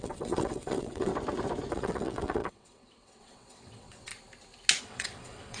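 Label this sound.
butane torch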